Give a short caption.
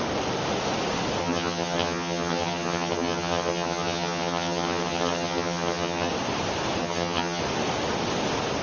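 Rushing river water: a steady, unbroken rush of flowing water.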